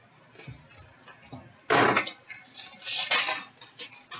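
Trading cards being handled and a foil card pack torn open: a sharp click about two seconds in, then the wrapper crackling for a second or so, with light ticks of cards being set down.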